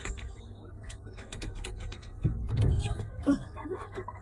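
A large dog's claws and paws clicking and tapping on wooden decking as it shifts about inside a wire pen. A brief louder vocal sound comes about three seconds in.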